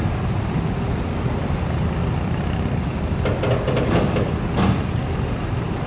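Steady low rumble of a boat's engine on the river, with wind on the microphone.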